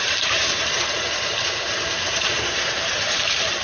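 Kitchen tap running steadily into a stainless steel sink, the stream splashing over hands that hold a handful of breadcrumbs to soak them.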